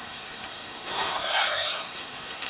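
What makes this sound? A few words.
cat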